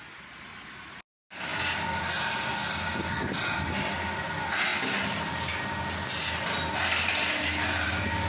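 Rotary cold-press oil machine (marachekku / lakdi ghana type) running, its pestle turning in the steel mortar and grinding oilseed paste. It is a steady low hum with grinding noise over it, and it comes in suddenly about a second in, after quiet room tone.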